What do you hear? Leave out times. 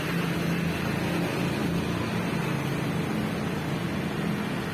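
Street traffic: a steady engine hum with road and tyre noise, without breaks or sudden sounds.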